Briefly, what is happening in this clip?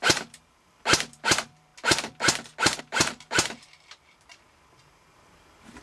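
JG SIG 550 airsoft electric rifle, downgraded to under one joule, firing runs of single shots in quick succession, each a sharp crack.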